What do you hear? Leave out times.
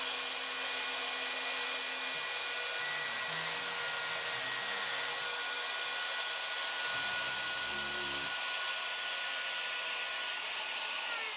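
The router spindle of a home-built CNC machine runs with a steady high whine while its bit carves a wooden door architrave block. The stepper motors hum in shifting tones underneath as the cutter moves.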